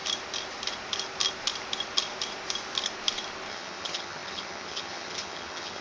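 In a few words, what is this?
screw threads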